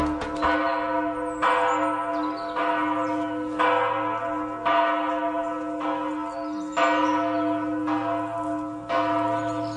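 A large church bell tolling, struck about once a second, each stroke ringing on over a steady low hum.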